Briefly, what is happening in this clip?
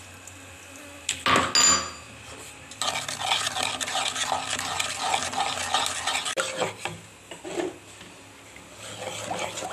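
A wooden spatula stirring thick tomato sauce in a non-stick pot, scraping rhythmically over the pan's bottom in two spells.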